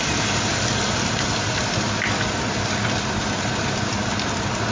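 Chicken and onions sizzling in a hot frying pan as sauce is squeezed in from a pouch, over the steady hum of a kitchen extractor fan, with one small click about two seconds in.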